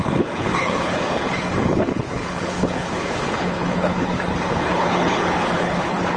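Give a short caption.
Diesel locomotive idling with a steady hum as an Amtrak Pacific Surfliner passenger train pulls into the station.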